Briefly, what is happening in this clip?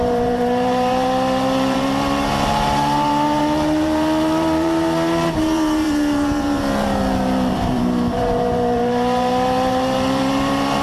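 Race car engine at racing speed, heard from inside the cockpit.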